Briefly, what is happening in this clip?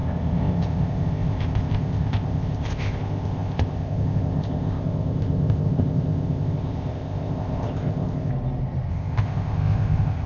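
Fishing boat's engine running with a steady low drone, with a few sharp clicks and knocks from work on deck.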